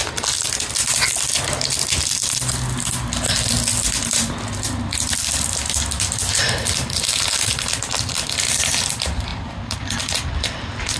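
A small plastic packet crinkling and crackling in the hands as fingers pick and tug at it to tear it open. The crackles are quick and irregular and thin out near the end.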